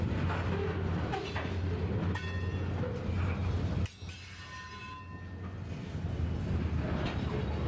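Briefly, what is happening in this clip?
Freight cars of a passing freight train rolling by on the rails: a steady low rumble with clicks of wheels over rail joints.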